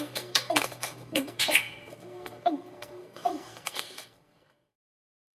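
A baby's short giggles and babbling mixed with several sharp camera shutter clicks from an Olympus E-PL1 shooting a burst, then dead silence from about four seconds in.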